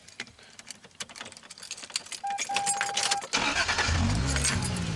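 Ignition keys jangle as the key goes in, a dash beep sounds briefly, then the Toyota 1JZ-GTE twin-turbo straight-six cranks and catches about three and a half seconds in, flaring up in revs and dropping back to a steady idle. It breathes through an open pod filter fitted in place of the stock airbox.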